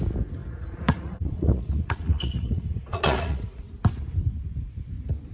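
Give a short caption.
Basketball bouncing on a concrete driveway in a run of sharp knocks as it is dribbled.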